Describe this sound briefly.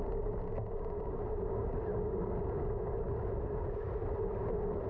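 Steady rush of wind over the microphone mixed with tyre noise from a road bike descending fast on asphalt, carrying a constant mid-pitched hum.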